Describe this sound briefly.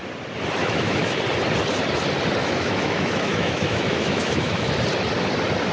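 Pacific Ocean surf breaking on rocks and sea stacks below a cliff, a steady wash of noise, with some wind on the microphone.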